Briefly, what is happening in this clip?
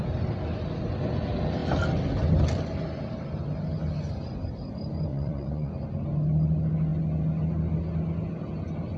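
1999 Chevrolet Astro's 4.3-litre V6 engine running with road noise, heard from inside the cabin while driving, its note rising and falling as the van speeds up and slows.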